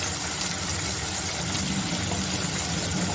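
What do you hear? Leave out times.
A steady low hum in the kitchen.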